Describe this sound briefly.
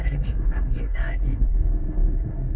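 Steady low engine and road rumble inside a moving car's cabin, picked up by a windscreen-mounted camera; the engine note rises and falls gently in the later part.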